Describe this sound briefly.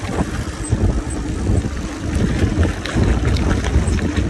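Wind buffeting the microphone of a mountain bike moving at speed, a fluttering rumble that slowly grows louder, with scattered clicks and rattles from the bike on a rough road.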